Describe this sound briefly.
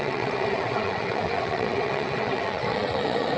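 Fritters deep-frying in a wok of hot oil, a steady unbroken sizzle.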